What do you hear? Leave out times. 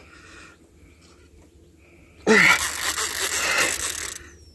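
A man's heavy, strained breathing from the exertion of fighting a big catfish on the rod: a long noisy exhale.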